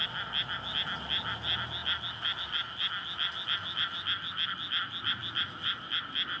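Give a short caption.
Loud breeding chorus of many frogs in a flooded rice paddy: males calling in dense, rapid pulsing croaks that overlap into a continuous din.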